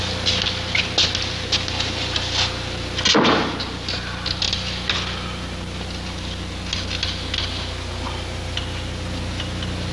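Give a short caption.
Scattered short clicks and knocks over a steady low hum.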